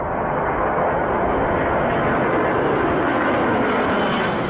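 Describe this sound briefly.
Boeing C-17 Globemaster III's four Pratt & Whitney F117 turbofans at climb power on departure.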